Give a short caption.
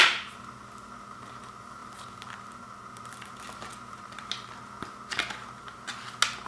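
Plastic Blu-ray case being handled and opened.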